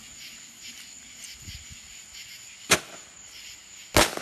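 Firework going off with two sharp bangs a little over a second apart, the second louder.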